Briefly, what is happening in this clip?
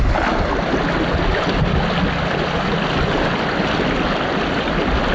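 Shallow rocky stream running steadily.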